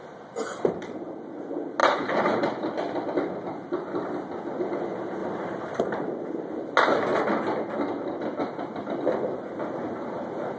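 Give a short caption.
Candlepin bowling balls and pins in a busy alley: a few hard knocks.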